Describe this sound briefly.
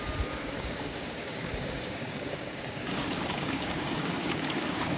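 Water running steadily, like a stream trickling and pouring over stones.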